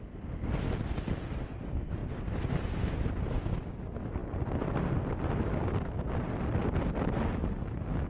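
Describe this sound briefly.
Wind buffeting a helmet-mounted camera's microphone while riding a trail motorcycle, with the bike's engine running under the rush of air.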